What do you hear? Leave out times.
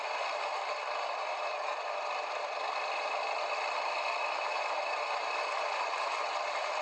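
Quad bike riding over rough ground: a steady rattling and clattering noise with no pauses.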